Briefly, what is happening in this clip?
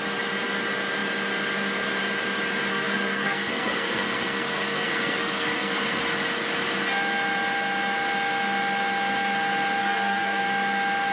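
Home-made CNC milling machine's spindle running as an end mill cuts a pocket in steel on a finishing pass: a steady whine over a cutting hiss.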